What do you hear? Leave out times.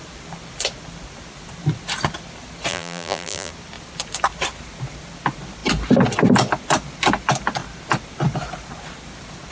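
Purple slime being kneaded and squeezed by hand, giving irregular sharp clicks and pops as air pockets in it burst.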